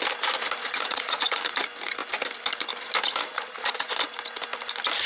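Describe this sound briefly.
Sped-up sound of an iPulse jukebox's white plastic dome shell and speaker panel being handled and taken apart: a fast, dense run of plastic clicks, taps and scrapes, with a faint steady hum underneath.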